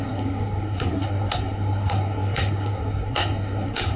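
Guitar pickup selector switch on a pre-wired pickguard being flicked back and forth through its positions: a string of sharp clicks, about one every half second, some louder than others.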